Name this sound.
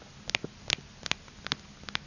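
fingernail tapping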